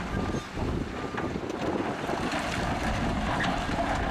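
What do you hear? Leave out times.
Heavy diesel dump trucks running steadily while their tipper beds lift and loads of rock and dirt spill out.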